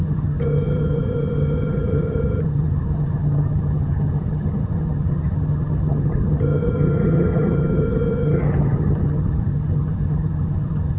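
Smartphone ringback tone of an outgoing call not yet answered: two steady rings, each about two seconds long, about four seconds apart, the North American ringing cadence, over a low steady room hum.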